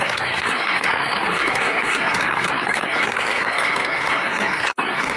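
Banquet audience applauding: a dense mass of hand claps, with a split-second dropout about five seconds in.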